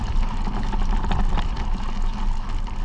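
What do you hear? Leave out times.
Bicycle rolling along a gravel track: a steady rumble of tyres on loose stones and wind on the microphone.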